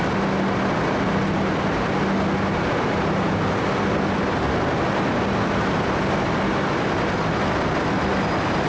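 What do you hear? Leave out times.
A moving vehicle running: a steady rumble and hiss under a low, even hum.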